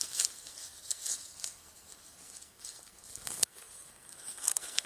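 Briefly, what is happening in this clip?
A puppy chewing and tugging at a crinkly wrapper: irregular crackling and crinkling.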